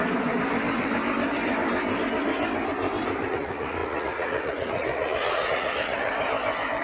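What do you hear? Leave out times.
A diesel locomotive hauling a commuter train approaches and passes close by.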